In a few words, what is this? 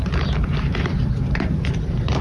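crumbling powder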